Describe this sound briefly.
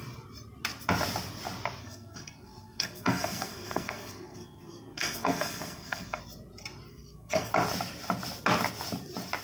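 Wooden rolling pin rolling dough out thin on a metal rolling board.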